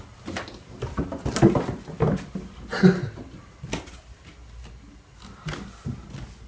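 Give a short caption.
A kitten's paws pattering down wooden stairs: a run of soft, irregular thumps.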